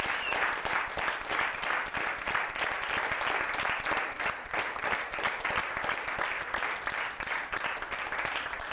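Audience applauding: many hands clapping densely, slowly thinning toward the end.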